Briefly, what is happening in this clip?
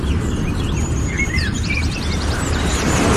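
Outdoor nature ambience.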